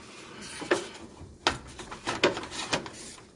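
A sewer inspection camera's push cable and reel being pulled back, with about five irregular clicks and knocks.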